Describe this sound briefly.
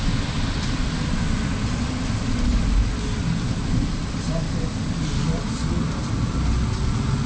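Cabin noise inside a Solaris city bus driving on a rain-soaked road: a steady low rumble from the drive and tyres on the wet surface.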